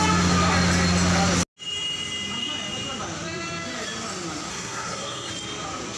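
A loud, steady low electrical-sounding hum under a man's voice, which stops with a sudden cut about one and a half seconds in. After the cut come quieter background voices of people at a dining table.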